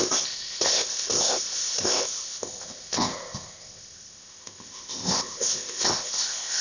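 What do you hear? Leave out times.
A metal spatula stirring and scraping in a metal wok, in quick runs of sharp scrapes and taps, while curry masala fries and sizzles in oil.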